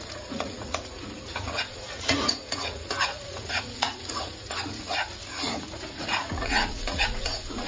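A wooden spatula stirring and scraping flattened rice (poha) around a non-stick karai in quick, irregular strokes, over a light sizzle of ghee in the pan.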